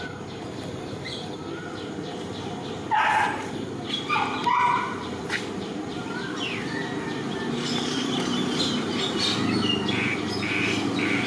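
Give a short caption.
Birds chirping.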